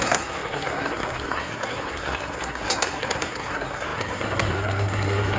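A pot of seafood sauce with mussels bubbling at a simmer: a steady soft crackle of small pops and bursting bubbles. A low hum joins about four seconds in and stops just before the end.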